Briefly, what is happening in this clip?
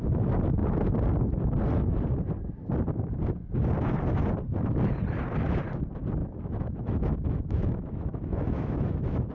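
Heavy, gusty wind buffeting on the microphone is the loudest sound throughout.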